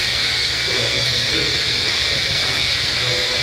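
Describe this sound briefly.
A reining horse loping on soft arena dirt.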